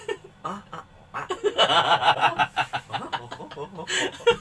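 Laughter, at its loudest and most rapid between about one and a half and three seconds in.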